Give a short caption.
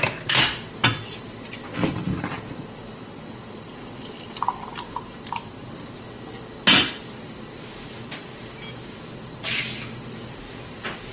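Ceramic dishes handled on a kitchen counter.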